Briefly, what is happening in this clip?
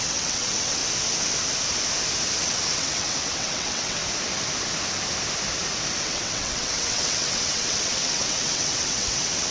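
Steady rushing of a large waterfall, white water cascading down over travertine terraces.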